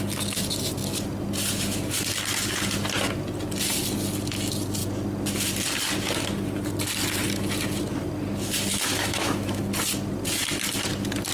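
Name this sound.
crinkling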